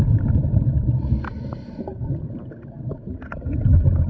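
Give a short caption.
Underwater bubbling and gurgling of a diver's exhaled air.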